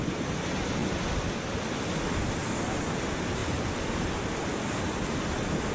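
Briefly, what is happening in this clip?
Whitewater rapids of the Beas River rushing steadily around an inflatable raft, a dense unbroken noise of churning water.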